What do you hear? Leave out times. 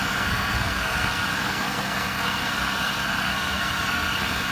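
6.7L Cummins turbo diesel of a Ram 5500 bucket truck idling steadily, powering the Altec boom's hydraulics, with a steady high whine over the engine drone.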